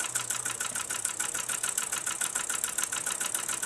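Mamod SP6 single-cylinder toy steam engine running steadily at a brisk speed, its exhaust chuffing in a rapid, even beat; it is running in and turning freely.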